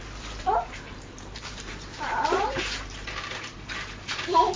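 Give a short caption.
Young children's voices: short, high-pitched wordless exclamations.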